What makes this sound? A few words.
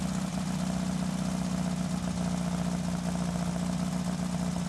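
car engine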